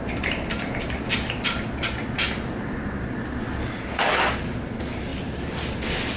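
Handling noise from an AR-15 lower receiver being worked on with gloved hands and a paper towel: a run of light clicks and taps, then one short, louder rush of noise about four and a half seconds in, over a low steady room hum.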